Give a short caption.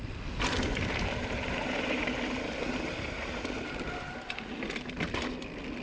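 Propain Tyee enduro mountain bike rolling fast downhill over a dry, rocky dirt trail: tyres crunching over loose ground, with chain and frame rattling and many sharp knocks as it hits bumps and rocks.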